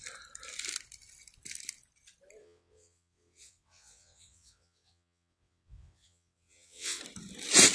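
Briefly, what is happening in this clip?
Footsteps crunching through dry leaf litter, in irregular rustling steps.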